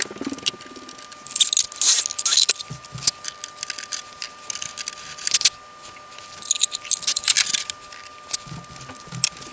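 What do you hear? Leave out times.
Hands fitting a plastic fuel tank into a model jet's fuselage: scattered clicks, taps and scrapes with rustling between them.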